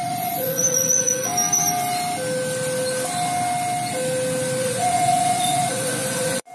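Railroad crossing warning alarm sounding its two-tone signal, a lower and a higher note alternating, each held just under a second, over the running engines of many motorcycles. Near the end the level drops abruptly, and the alarm continues more quietly.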